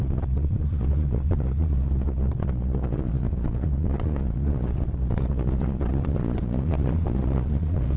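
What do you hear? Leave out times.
Steady low rumble of wind buffeting the microphone along with road noise from a moving car.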